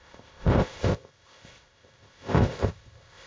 Body falls made by my arms and some cloth